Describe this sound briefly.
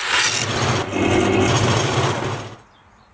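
Metalworking noise.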